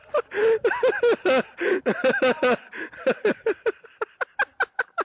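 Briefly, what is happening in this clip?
A person laughing hard close to the microphone.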